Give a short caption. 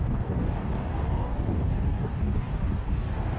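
Steady rushing wind and road noise from a moving bicycle on a city street, with traffic in the background.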